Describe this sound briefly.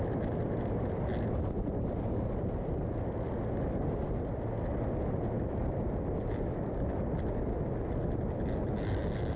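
Motorcycle cruising at steady highway speed: a constant mix of engine hum and wind rush over the microphone, with no change in pace.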